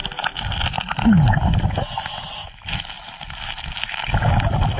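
Underwater sound of stream water gurgling and rushing past the microphone, with many small clicks and clatters of gravel and stones moved by a hand digging in a bedrock crevice.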